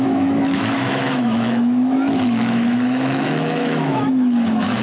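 Demolition derby cars' engines running hard. One engine holds a loud, steady high-revving drone that dips slightly in pitch now and then, over a wash of engine noise.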